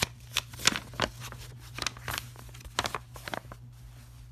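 Paper pamphlet being unfolded and handled: a run of sharp, irregular crackles and rustles for about three and a half seconds, over a low steady hum.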